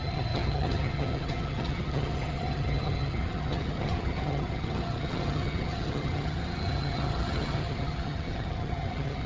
Chenggong 1st Rd., 基隆市仁愛區 - Traditional Market
Traffic Sound, Walking through the market, Walking on the road, Railway crossings, Traveling by train
Keelung City, Taiwan, August 2016